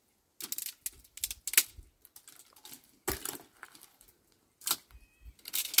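Irregular dry crackles and snaps of dry wood, a dozen or so sharp clicks spread unevenly, the loudest about one and a half, three and five and a half seconds in.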